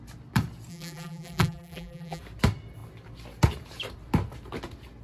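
A basketball being dribbled on brick pavers, six sharp bounces about a second apart.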